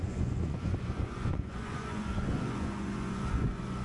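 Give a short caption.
Motorboat under way at sea.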